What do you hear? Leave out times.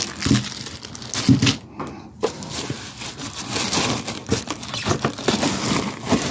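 Clear plastic packaging wrap crinkling and rustling in irregular bursts as it is handled and pulled off the parts of a boxed stand mixer.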